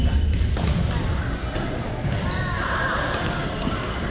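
Badminton play in a gym: sharp, repeated racket hits on shuttlecocks and sneaker squeaks on the court floor, with background chatter.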